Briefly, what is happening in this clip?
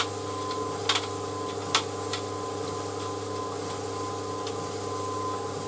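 White Knight C38AW compact reversing tumble dryer running, its drum turning a load of clothes.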